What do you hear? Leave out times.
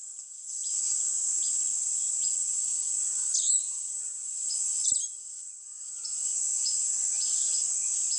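A high, continuous insect chorus.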